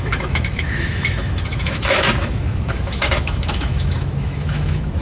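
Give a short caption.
Scattered metal clicks and creaks from a Daytona floor jack being worked by its handle.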